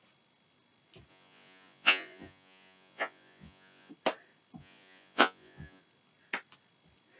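Five sharp hand claps, about one a second, keeping time to a dance routine. Soft thuds of feet stepping on the floor fall between them.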